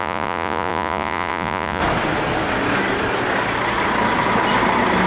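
Steady road traffic and vehicle engine noise, an even rush that holds at one level with a faint steady whine in it.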